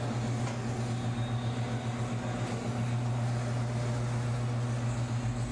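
Electric motor of a tire-changer machine running with a steady low hum as its turntable spins a motorcycle wheel, working the tire bead over the rim against the mount/demount head.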